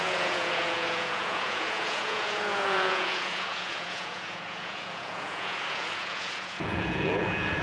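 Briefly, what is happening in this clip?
Mazda Roadster (MX-5) race cars' engines passing at speed.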